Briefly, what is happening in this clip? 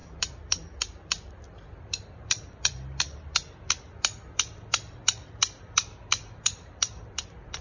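Flint struck again and again with a steel striker to throw sparks.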